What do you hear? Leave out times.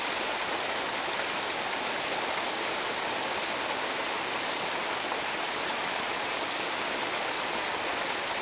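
Waterfall rushing.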